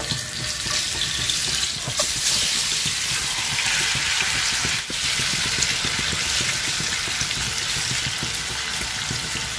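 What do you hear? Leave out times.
Masala-marinated chicken pieces sizzling in hot oil in a nonstick frying pan.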